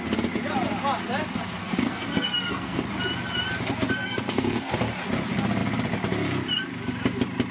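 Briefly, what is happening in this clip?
Trials motorcycle engine running through a rocky section, held low and steady between throttle blips.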